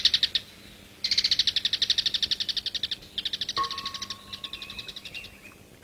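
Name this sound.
bird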